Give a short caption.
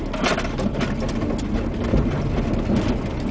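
Car engine and tyre noise heard from inside the cabin while driving, steady throughout.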